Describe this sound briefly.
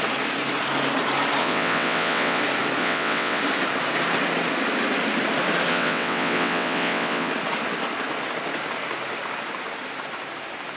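OO-gauge model trains running on the layout: a steady rumble of wheels on rail with the hum of the locomotive motors.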